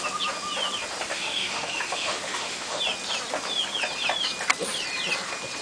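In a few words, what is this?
animal calls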